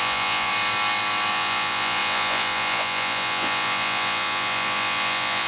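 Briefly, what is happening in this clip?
A steady mechanical buzzing hum with hiss, changing abruptly several times.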